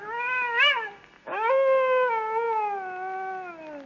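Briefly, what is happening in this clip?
Coyote howling: three drawn-out calls that slide down in pitch.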